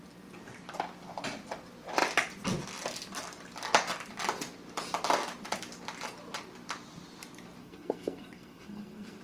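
Close-up biting and chewing of a blackened salmon taco, a quick run of crisp crunches and wet mouth sounds between about a half and six and a half seconds in.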